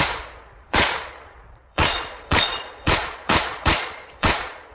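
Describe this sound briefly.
Kel-Tec CP33 .22 LR pistol firing Armscor 40-grain standard velocity rounds semi-automatically.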